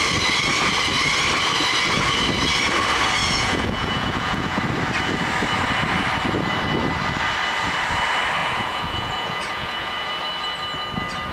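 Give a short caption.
Level-crossing bells ringing steadily while an NS electric passenger train passes.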